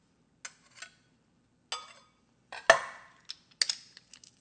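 Metal garlic press being squeezed and worked by hand, giving a handful of sharp separate clicks and clacks, the loudest about three seconds in.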